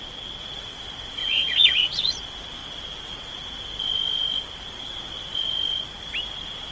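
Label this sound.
thrush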